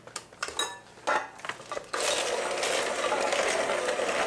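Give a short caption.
Chocolate chips pattering into a mixing bowl as a series of quick clicks.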